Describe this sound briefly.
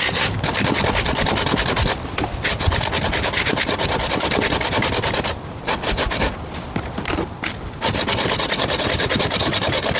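Hand pruning saw cutting through a thick tree branch with fast back-and-forth strokes.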